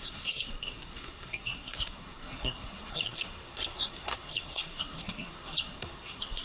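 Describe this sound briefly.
Baby chicks peeping: short, high calls that slide downward, often in quick pairs or threes, repeated over and over.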